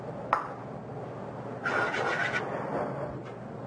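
Diced vegetables sautéing in olive oil in a steel pan, a steady sizzle. There is a sharp click about half a second in and a brief squeaky scrape around two seconds in.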